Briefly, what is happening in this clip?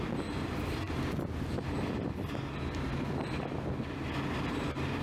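Ferry under way: a steady low rumble and hum from the ship's engines carried through the deck and cabin, over a continuous rushing wash.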